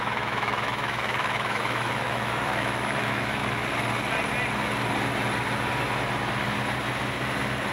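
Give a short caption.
Steady engine drone of the race's camera vehicles on the broadcast's ambient track, with a faint low hum held throughout.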